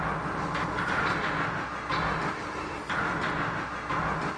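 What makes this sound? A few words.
soundtrack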